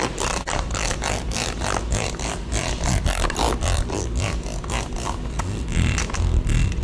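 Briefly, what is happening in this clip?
Fingernails tapping and scratching on a Versace Eau Fraîche perfume bottle, in quick, dense clicks.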